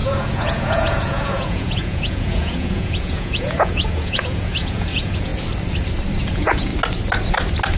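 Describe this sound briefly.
Hen and chicks feeding.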